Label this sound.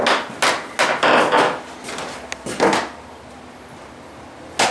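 knocking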